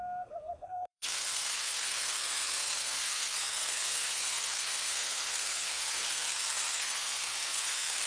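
A short wavering hoot-like tone, then, after a sudden cut, a loud steady hiss of rushing noise with almost no low rumble.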